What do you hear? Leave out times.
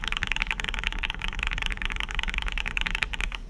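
Typing on a mechanical keyboard: a clear polycarbonate Obliterated75 with an FR4 plate, lubed Alpaca linear switches with TX films, and JTK Vostok-1 keycaps.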